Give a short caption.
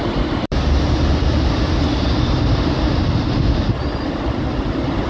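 Floodwater rushing in a loud, steady torrent from a dam's raised spillway crest gates and crashing into the river below, the gates opened to let out a heavy flood inflow.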